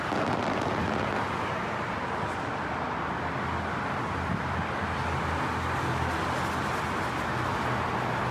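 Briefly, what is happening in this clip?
Aerial fireworks going off.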